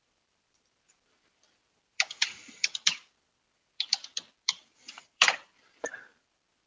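Computer keyboard keystrokes: after a quiet start, a quick run of key taps about two seconds in, then a second run a second later.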